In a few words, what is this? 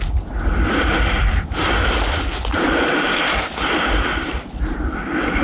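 breathing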